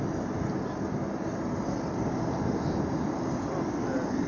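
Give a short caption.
Steady rumble of a Boeing 737-500 being pushed back by a tow tractor, with a thin high whine running over it.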